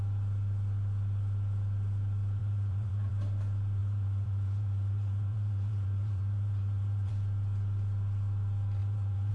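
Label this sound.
train cab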